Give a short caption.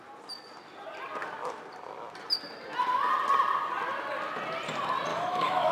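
Floorball play on an indoor sports floor: rubber shoe soles squeaking in short high chirps.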